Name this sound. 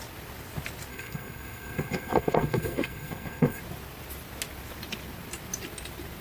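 plastic cup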